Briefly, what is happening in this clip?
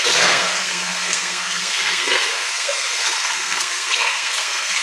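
Sow barn ambience: a steady low hum and hiss.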